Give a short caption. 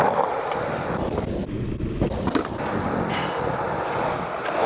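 Skateboard wheels rolling over concrete with a steady roar and scattered small clicks.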